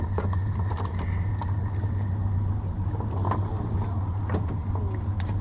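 Boat motor running steadily with a low hum, with a few sharp clicks on top, the loudest just after the start.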